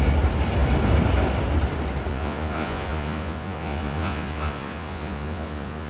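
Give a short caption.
Streetcar rumbling along the track at a tram stop.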